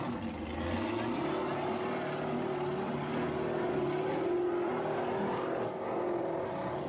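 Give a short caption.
Ultra4 unlimited-class race buggy engines revving hard as the cars climb over boulders, a loud, continuous engine note whose pitch rises and falls with the throttle.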